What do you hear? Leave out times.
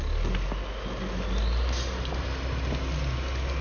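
LKT 81 Turbo skidder's diesel engine running steadily under load with a steady whine, winching a thick fir log up the slope.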